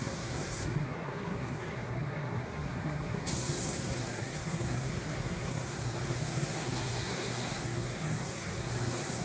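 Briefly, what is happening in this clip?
Paint spray gun hissing steadily as it lays on the colour coat of automotive paint, over a steady low hum.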